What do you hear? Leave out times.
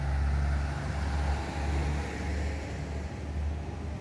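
KiHa 110 diesel railcar pulling out: its diesel engine idles.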